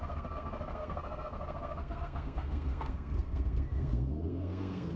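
A car's starter cranks the turbocharged engine on a low battery (11.2 volts), with a steady whine over a low rumble. About four seconds in the engine catches and rises to a steady idle.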